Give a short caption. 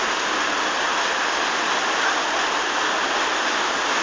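Water pouring and churning into the bottom of a deep brick canal lock chamber, a steady unbroken rush. The lock is being filled through its open paddles.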